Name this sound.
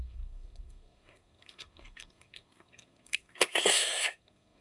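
eating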